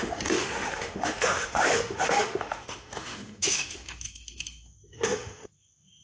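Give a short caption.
Metal spoon scraping and stirring puffed rice around a large metal bowl.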